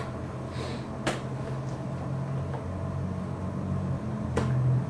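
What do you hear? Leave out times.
Steady low room hum with four sharp clicks and a few short rustles scattered through it.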